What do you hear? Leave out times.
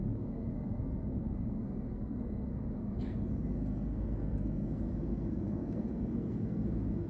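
Car driving on a paved road, heard from inside the cabin.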